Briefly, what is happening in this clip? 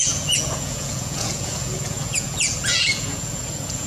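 Baby monkey squealing.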